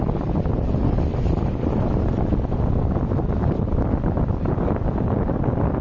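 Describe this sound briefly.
A vehicle on the move, with steady, loud engine and road noise heaviest at the low end.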